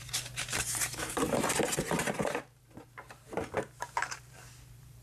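Paper leaflets and cardboard packaging handled: rustling with sharp clicks and taps, busiest and loudest about one and a half seconds in, then a few lighter taps as the handling quietens.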